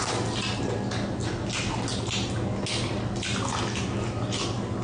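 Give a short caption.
Close-up wet eating sounds: chewing and repeated sharp lip-smacks, with fingers squelching through curry gravy on a steel plate.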